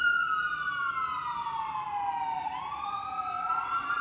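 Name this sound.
siren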